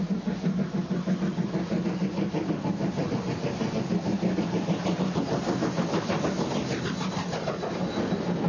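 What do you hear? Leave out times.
Steam locomotive hauling a train, with steam hissing over scattered rhythmic beats.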